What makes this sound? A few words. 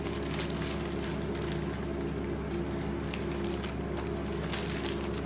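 paper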